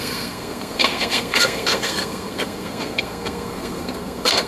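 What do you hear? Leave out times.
Hands handling a bundle of jumper wires and small plastic header connectors: the wires rub and rustle, with several sharp clicks.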